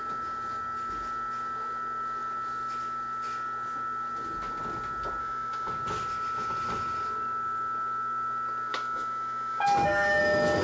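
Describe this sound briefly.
E129-series train standing with a steady hum.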